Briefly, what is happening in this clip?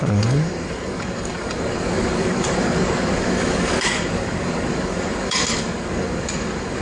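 Sharp metallic clinks of a ratchet and socket against a cylinder head's bolts as they are worked loose, about five scattered clinks over a steady low background noise.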